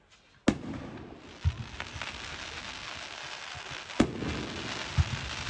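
Aerial fireworks bursting: a sharp bang about half a second in and another near the middle, duller low booms between them, and a dense crackling that builds from about a second and a half on.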